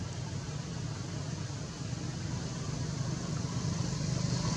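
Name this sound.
engine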